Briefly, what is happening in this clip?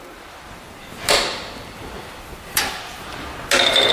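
Jet J-8201K metal/wood bandsaw's gearbox being shifted from slow to high speed.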